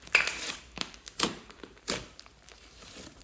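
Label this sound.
slime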